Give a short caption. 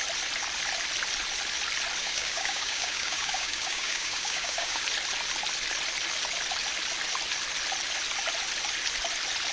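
A small stream running steadily, with insects trilling continuously in a fast, even pulse high above the water sound.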